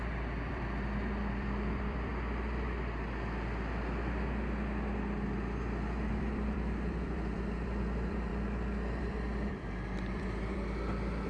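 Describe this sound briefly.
Large farm tractor's diesel engine running steadily under load while pulling a loaded dump trailer through deep mud.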